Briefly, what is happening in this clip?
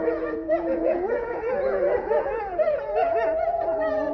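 A pack of wolves howling in chorus.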